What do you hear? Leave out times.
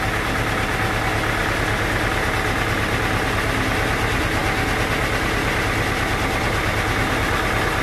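Sawmill machinery running steadily: an even, engine-like drone with a steady higher whine over it.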